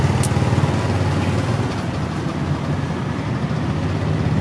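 A motor engine idling with a steady low hum that slowly gets a little quieter, with a single brief click about half a second in.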